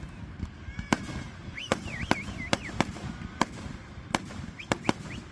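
Aerial fireworks display: a dozen or so sharp bangs and cracks at irregular intervals over a steady low rumble, with a few brief high squeals about one and a half seconds in.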